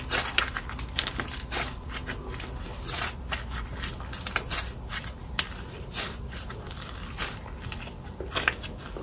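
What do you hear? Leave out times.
Hands kneading and stretching white slime as crumbled pink makeup is worked in: a quiet, irregular run of small sharp clicks and crackling pops, with a few louder snaps.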